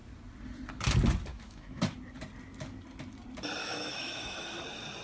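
A plastic cat flap knocking as a husky pushes its body through it, one loud thump about a second in and a smaller knock just after, with faint clicks. From about three seconds in, a steady hiss with faint steady tones replaces it.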